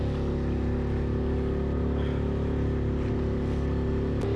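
Suzuki outboard motor running steadily with the boat under way, the hull working through choppy water. The engine's note shifts slightly near the end.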